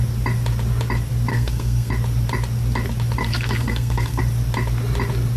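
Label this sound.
remote control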